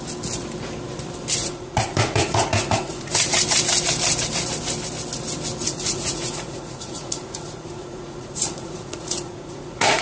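A packet of seasoning mix being handled and emptied: a quick run of crackling taps about one and a half seconds in, a denser patch of crinkling just after, scattered light ticks, and one sharp click near the end.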